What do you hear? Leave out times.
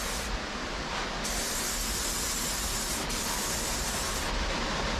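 Aerosol spray paint can hissing steadily as paint is sprayed onto a bicycle frame.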